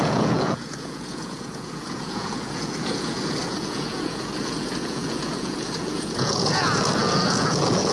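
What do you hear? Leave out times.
Battle din: a dense rushing noise of a fighting crowd that cuts in and out in loud stretches.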